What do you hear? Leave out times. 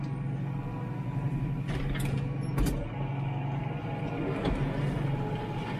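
New Holland T7 tractor engine running steadily under load while pulling a five-furrow plough.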